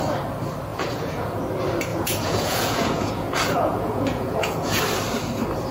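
A handful of light taps and clicks on the kitchen worktop, each followed by a short scraping rustle, from handling a ruler and tape measure while marking out dough.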